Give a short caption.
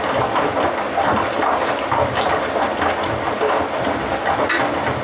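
Candy GrandO Simply-Fi front-loading washing machine tumbling wet laundry in its drum: water sloshing and splashing in an uneven rhythm.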